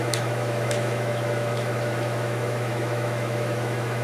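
Steady low electrical hum with a faint room hiss, and two faint clicks in the first second.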